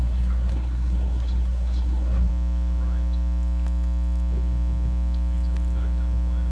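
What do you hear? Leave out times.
Steady electrical mains hum.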